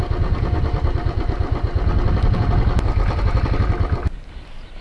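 2019 Royal Enfield Classic 500's single-cylinder engine running at low revs as the bike rolls slowly, then cut off abruptly about four seconds in.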